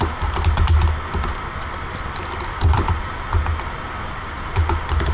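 Computer keyboard being typed on: light, irregular key clicks in short bursts with pauses between, clustered near the start, about halfway through and near the end.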